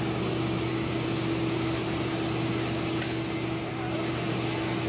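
Steady machine drone with a constant low hum, unchanged whether or not the arc is struck.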